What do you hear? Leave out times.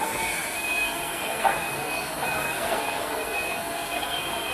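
Steady din of plastic injection-moulding machines and conveyors running.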